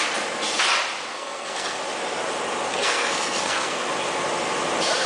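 SBS bitumen membrane production line machinery running with a steady mechanical din. Short hissing bursts rise out of it about four times.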